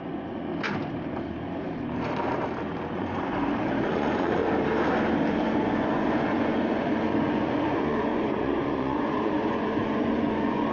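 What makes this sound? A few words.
skid-steer loader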